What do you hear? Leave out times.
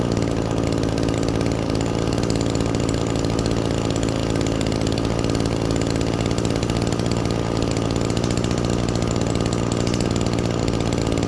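Small two-stroke string trimmer engine (Echo SRM-225) idling steadily.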